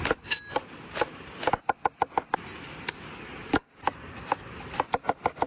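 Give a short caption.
Knife work on a wooden cutting board: runs of rapid chopping strokes from a cleaver.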